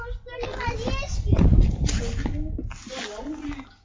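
Young children's voices: high-pitched wordless calls and vocalising, with a cough at the start. A loud low rumble comes about one and a half seconds in.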